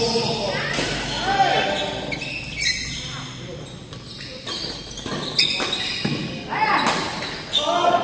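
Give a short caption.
Badminton rackets striking a shuttlecock in rallies, sharp knocks at irregular intervals, with players' footfalls and voices in a large echoing hall.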